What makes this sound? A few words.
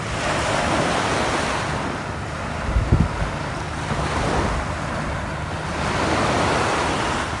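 ocean waves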